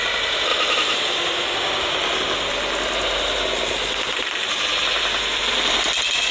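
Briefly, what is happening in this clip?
Arena crowd noise during a badminton rally.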